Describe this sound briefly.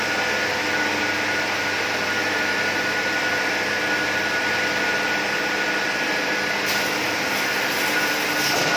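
Automatic side sealing machine running: a steady mechanical hum with a couple of held tones.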